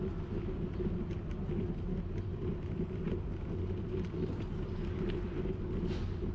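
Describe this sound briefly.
Bicycle rolling over cobblestone paving: a steady low rumble from the tyres, with frequent small rattles and clicks.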